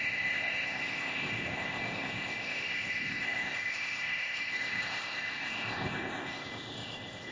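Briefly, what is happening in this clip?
Jet airliner taxiing, the McDonnell Douglas MD-80's rear-mounted turbofan engines running steadily at low power with a high-pitched whine.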